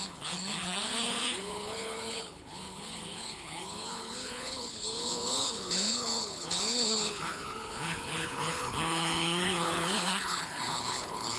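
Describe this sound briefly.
Several 1/5-scale petrol radio-controlled cars racing, their small two-stroke engines buzzing and revving up and down in overlapping pitches.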